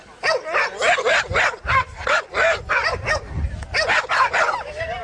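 Dogs barking rapidly and continuously, about three barks a second.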